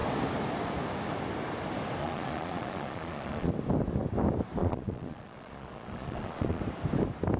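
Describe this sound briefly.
Low surf breaking and washing onto a sandy beach in a continuous rushing wash that swells and eases.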